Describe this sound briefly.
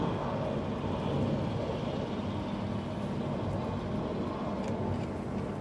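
Steady low outdoor rumble with a hiss over it.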